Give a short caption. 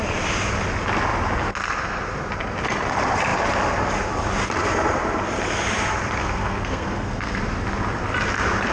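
Hockey skates scraping and carving on rink ice, with several sharp cracks of hockey sticks and pucks striking.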